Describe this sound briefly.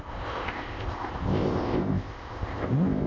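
Wind rushing over the microphone during a tandem skydive.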